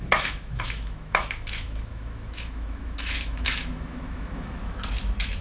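Small loose metal screws clinking and rattling in a plastic parts crate as gloved hands rummage through them in search of a matching screw: a string of irregular sharp clinks.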